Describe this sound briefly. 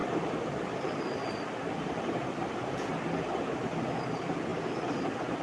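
A steady background hiss and rumble.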